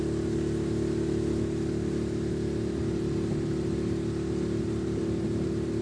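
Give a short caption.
Motorboat engine running steadily.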